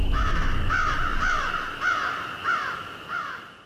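A bird calling with harsh, repeated calls, about seven of them at roughly two a second, growing fainter toward the end and cut off as the audio ends.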